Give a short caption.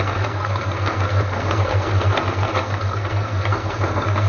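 Motor-driven meat grinder running steadily with a low hum while grinding halved limes.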